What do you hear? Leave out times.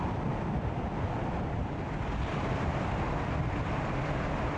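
Hurricane-force wind and driving rain.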